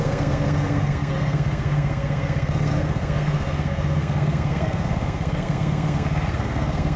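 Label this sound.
motorcycle engine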